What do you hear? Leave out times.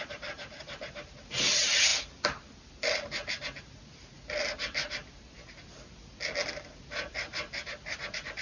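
Dual brush pen colouring on paper in quick back-and-forth strokes.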